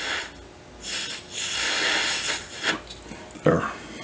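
Breath blown steadily through a jeweler's mouth blowpipe, pushing a lamp flame onto a solder joint on a charcoal block. It comes as long hissing blows with short pauses to inhale. A sharp knock comes near the end.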